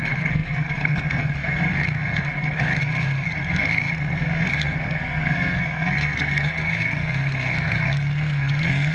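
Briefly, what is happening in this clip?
Piranha off-road buggy's engine running hard at speed on a dirt road.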